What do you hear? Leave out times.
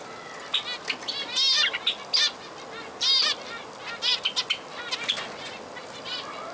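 Zebra finches calling, several birds at once: many short calls in an irregular, busy stream.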